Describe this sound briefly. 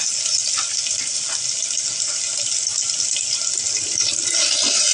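Butter melting and sizzling in a hot steel pan with sautéed onions.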